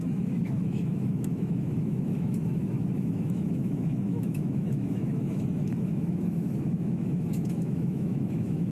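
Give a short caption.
Jet airliner on its takeoff roll heard from inside the passenger cabin: loud, steady, deep engine and rolling noise with no let-up.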